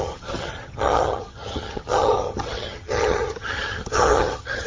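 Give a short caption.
Hard, rhythmic breathing of a hiker under exertion while climbing.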